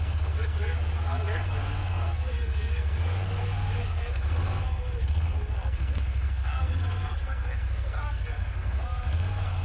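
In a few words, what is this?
ATV engine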